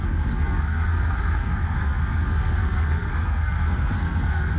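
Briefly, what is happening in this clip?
Harley-Davidson Dyna Low Rider S V-twin running at a steady cruise, heard from the rider's seat, its low rumble holding even with no revving or shifts.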